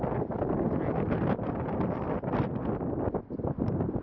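Strong gusty wind buffeting the camera's microphone: a loud, uneven rumble that swells and dips with the gusts.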